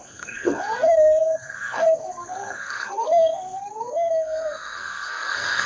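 An animal calling again and again, each call sliding quickly up and then holding a steady wailing note for about half a second, about once a second. The calls stop near the end.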